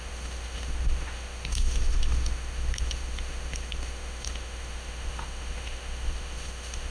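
Steady low electrical hum with a faint higher whine, broken by scattered small clicks and ticks, the sharpest about two and three seconds in.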